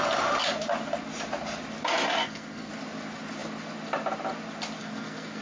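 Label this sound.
sewing machine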